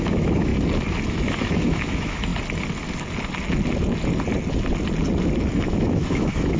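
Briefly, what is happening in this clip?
Forever FM075 mountain bike ridden over a rough trail: tyres rolling on stony ground with a constant rattle and many small clicks from the bike, and wind on the body-mounted phone microphone.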